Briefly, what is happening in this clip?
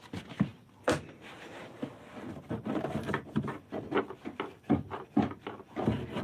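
Handling noise from a phone held against clothing.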